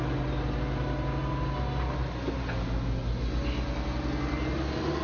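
Diesel engine of a Manitou compact telehandler running steadily as the machine is driven slowly, its note shifting slightly a couple of times.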